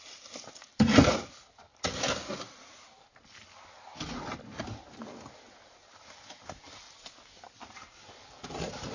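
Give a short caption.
Shovel scooping wet cement mix out of a metal wheelbarrow: repeated scraping strokes against the barrow's pan.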